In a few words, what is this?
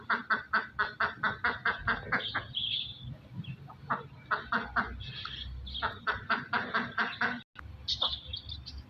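poultry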